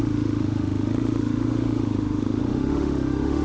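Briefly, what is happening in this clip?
ATV engine running hard as the quad is ridden through snow, a loud steady engine note.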